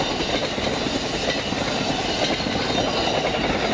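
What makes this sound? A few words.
train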